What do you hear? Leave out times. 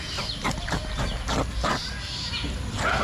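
A few short animal calls.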